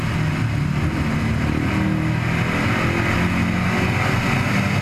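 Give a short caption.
Super Stock race car's V8 engine running hard at speed, heard from on board, its note dropping as the car lifts into the turns and climbing again under acceleration down the straights, with a steady rush of wind and road noise.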